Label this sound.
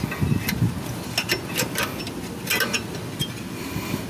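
brake pad hardware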